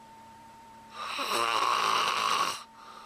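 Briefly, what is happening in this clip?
A man snoring loudly through his open mouth while asleep.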